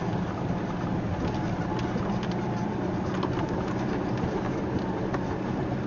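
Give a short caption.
Great Wall 4x4's engine running steadily at low speed, heard from inside the cab, with scattered knocks and rattles as it rolls over a bumpy dirt track.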